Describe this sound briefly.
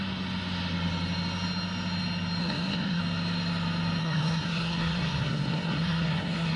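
John Deere 8345R tractor's six-cylinder diesel engine running steadily under load as it pulls a disc cultivator through stubble.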